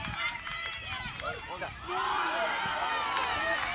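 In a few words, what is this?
voices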